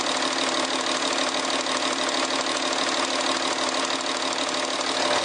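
Audi A6 3.0 TDI's V6 diesel engine idling steadily, heard from over the open engine bay. It runs evenly, described as quiet, the sign of an engine in good condition.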